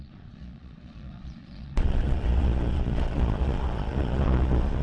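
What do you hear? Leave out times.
Wind buffeting the microphone of a bike-mounted camera while cycling along a road, a heavy low rumble.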